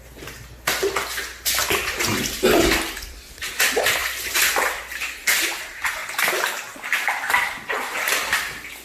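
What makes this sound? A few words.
water splashing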